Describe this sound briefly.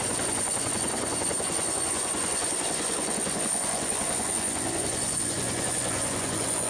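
Turbine helicopter lifting off and hovering: a steady, fast rotor chop under a constant high turbine whine.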